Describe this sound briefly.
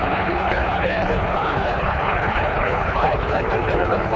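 Saturn V first stage's five F-1 rocket engines firing at liftoff, a dense low rumble, with indistinct voices over it.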